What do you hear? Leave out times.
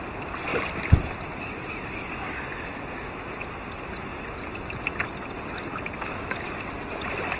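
Water lapping and splashing against a kayak's hull, with wind on the microphone.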